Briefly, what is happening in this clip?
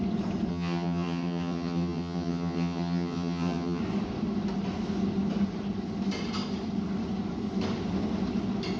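Loud steady roar of commercial gas wok burners and kitchen extraction.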